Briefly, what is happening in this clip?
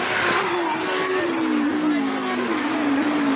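GT3 race car engines accelerating past one after another. Each one climbs in pitch and drops back through a series of quick upshifts.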